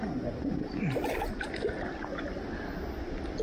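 Shallow rocky stream running steadily over stones, with a few short clicks and small splashes on top, the sharpest about one and a half seconds in.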